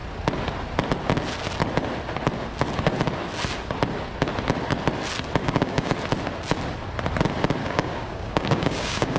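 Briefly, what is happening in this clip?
Strings of firecrackers going off nonstop, a dense, continuous rattle of loud bangs.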